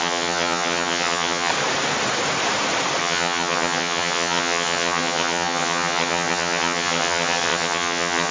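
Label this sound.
waterfall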